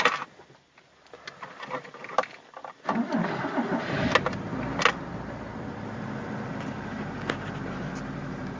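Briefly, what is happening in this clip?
Polonez Caro 1.6 GLI's 1.6-litre OHV four-cylinder being started: a key rattle and clicks, a pause.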